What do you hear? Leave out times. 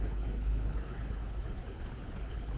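Street ambience by a bus stop: a steady low rumble of idling double-decker buses and passing traffic.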